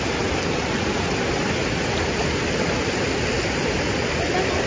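Steady rush of a fast-flowing mountain creek over rocks.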